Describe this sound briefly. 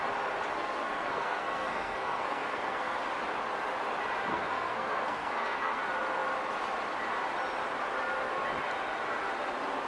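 Steady, even din of a busy railway station forecourt, with a few faint short tones sounding through it now and then.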